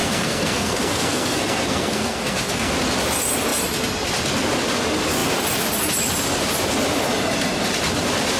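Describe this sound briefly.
Freight train of autorack cars rolling past at close range: a steady loud rumble of steel wheels on the rails.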